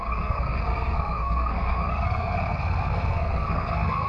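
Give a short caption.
Radio-controlled 4x4 truck's motor and drivetrain whining as it drives through snow, heard from a camera mounted on the truck.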